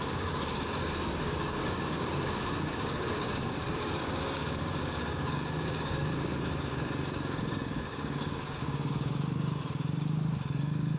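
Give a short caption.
Power rice thresher running steadily.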